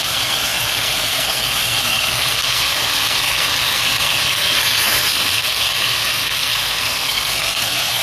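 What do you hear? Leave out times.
Steady sizzle of chicken pieces and mushrooms frying in a stainless steel pan over a gas flame.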